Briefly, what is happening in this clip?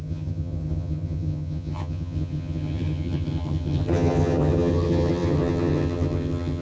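Dirt late model race cars' V8 engines running on the track, the pitch rising and falling as they go round.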